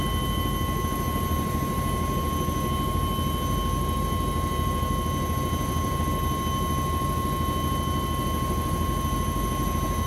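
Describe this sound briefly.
Cabin noise of a Kawasaki-Vertol KV-107 (HKP 4) twin-turbine tandem-rotor helicopter during take-off, heard from inside the cabin: a loud, steady low rumble with several steady high whining tones over it, unchanging throughout.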